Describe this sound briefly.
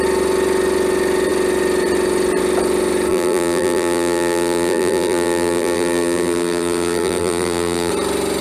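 Air compressor motor running steadily.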